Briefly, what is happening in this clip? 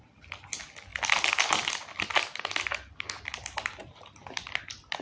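The plastic wrapper of an ice-cream bar crinkling as it is handled.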